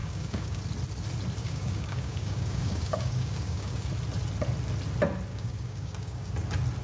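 Sliced onion and garlic sizzling in hot oil in a nonstick pot as they fry toward brown, stirred with a wooden spatula. A few short knocks of the spatula against the pot, the loudest about two-thirds of the way in.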